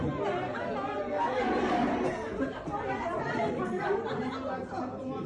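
Several people talking over one another in a room: overlapping party chatter.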